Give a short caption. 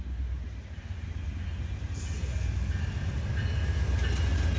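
Amtrak passenger train led by a diesel locomotive passing at speed.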